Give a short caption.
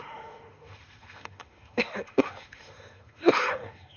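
A person coughing and clearing the throat in short loud bursts.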